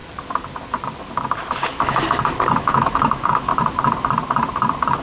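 Homemade alcohol-fired Stirling engine running, its crank, piston and linkage clicking rapidly and evenly, several ticks a second. The ticking is faint at first and grows louder about two seconds in as the engine comes up to speed after being restarted.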